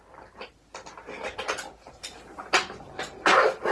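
Small plastic parts of a toy camper being handled: an irregular run of light clicks, taps and rustles, with a sharper knock about three and a half seconds in.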